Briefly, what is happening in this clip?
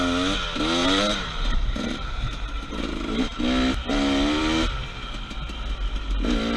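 Dirt bike engine revving up and dropping back several times as the bike is ridden along a trail, with a steady low rumble underneath.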